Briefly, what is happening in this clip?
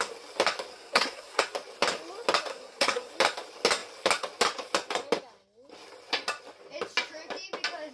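CCM Ribcor Trigger 4 Pro composite hockey stick blade tapping a green training puck back and forth on plastic dryland tiles.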